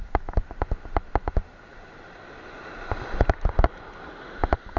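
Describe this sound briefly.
Irregular clicking and knocking from a spinning rod and reel being worked while a fish is on the line, in two long runs, over a steady wash of surf.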